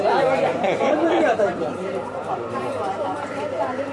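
Several people talking at once: overlapping conversation, loudest in the first second and a half, then quieter background talk.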